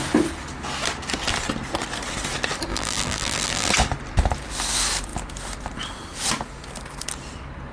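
Plastic air-column packaging crinkling and rustling as it is handled and a box is pulled out of it, with a few sharp knocks, the loudest about three and a half seconds in.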